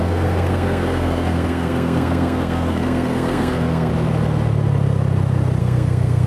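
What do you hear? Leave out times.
Motor scooter's engine running on the move.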